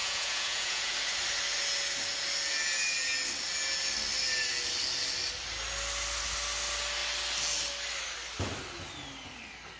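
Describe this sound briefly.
Angle grinder with a small cutting disc cutting steel plate, its motor whine dipping under load.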